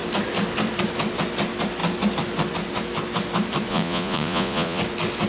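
A felting needle in a pink pen-style holder stabbing repeatedly into a wool cat ear, a soft even run of about five pokes a second. A faint steady hum lies underneath.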